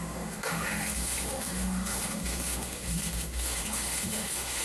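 A clear plastic bag crinkling and rustling as soft dough bait is pressed into it by hand, with light spoon scrapes and clinks against a plastic basin. The handling starts suddenly about half a second in and has a sharper knock near the end.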